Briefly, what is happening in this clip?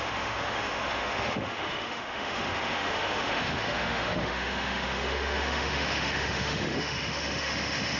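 Caterpillar 3406B 14.6-litre inline-six turbo diesel of a 1991 Kenworth T800 truck running.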